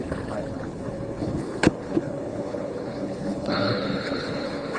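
A boat's motor humming steadily, with a sharp knock about two seconds in and a higher whine joining about two-thirds of the way through.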